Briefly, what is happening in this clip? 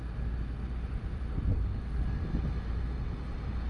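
Tractor engine running steadily under load while pulling a reversible plough through the soil, with wind rumbling on the microphone.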